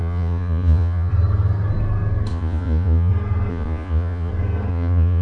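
Steady low drone of the boat's engine under way in rough seas, heard from inside the enclosed pilothouse cabin. A couple of short sharp knocks come about a half and two seconds in.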